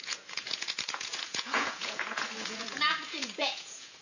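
Plastic lollipop wrappers crinkling as they are unwrapped: a rapid, irregular run of small crackles, with a few words spoken near the end.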